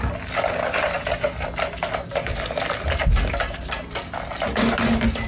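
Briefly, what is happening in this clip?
A wire whisk rattling fast against the sides of a stainless steel saucepan, beating egg yolks into hot cream quickly so they don't curdle. It runs in long stretches.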